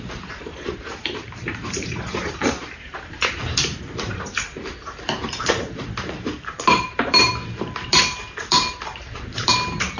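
Metal spoon tapping and scraping against dishes during a meal, with a handful of sharper ringing clinks in the second half.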